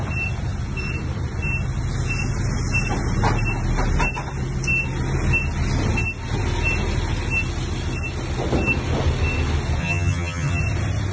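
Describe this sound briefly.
Heavy diesel earthmoving machinery working, the engine running steadily under load.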